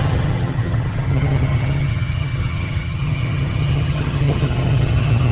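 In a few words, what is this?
UTV engine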